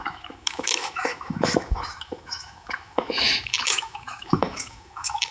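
Calf sucking milk from a nipple bottle: irregular wet smacks, slurps and clicks. The bottle is about finished.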